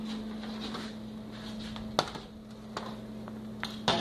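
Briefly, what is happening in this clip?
Metal tongs clicking and scraping on a foil-lined baking sheet as chicken breasts are turned.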